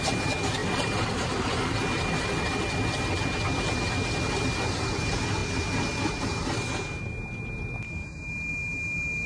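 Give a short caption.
An automatic car wash heard from inside the car.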